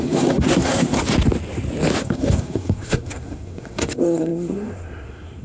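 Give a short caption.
Handling noise of Lego pieces and a hand-held camera.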